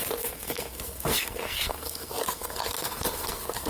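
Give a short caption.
Close-up crinkling and rustling of paper and plastic record packaging as a vinyl record and its paper poster are slipped back into their sleeves.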